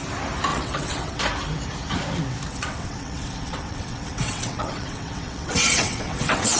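Pneumatic flip-flop making machine working, with scattered light clicks and clatter from its fixture, then two loud bursts of compressed air about a second apart near the end, over steady workshop machine noise.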